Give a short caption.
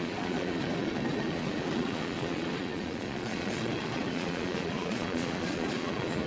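Empty coal cars of a freight train rolling past close by: a steady clatter of steel wheels on the rail.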